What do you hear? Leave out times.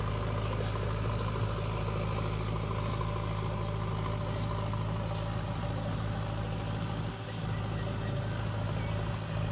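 A large engine idling steadily with a deep, even drone.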